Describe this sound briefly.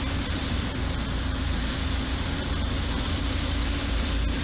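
Diesel engines of heavy earthmoving machinery running at work, heard as a steady low rumble.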